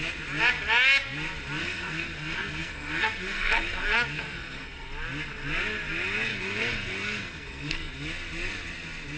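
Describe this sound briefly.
Polaris snowmobile engine revving up and down over and over as the throttle is worked through deep powder.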